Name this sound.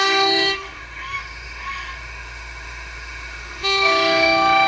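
truck horn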